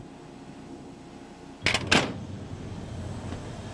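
A steady low hum, with two short, sharp knocks about two seconds in, a third of a second apart.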